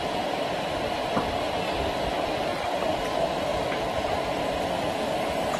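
A Dyson AM06 bladeless desk fan on speed 1 and a Status tower fan running together on their low setting: a faint, steady whirr of moving air.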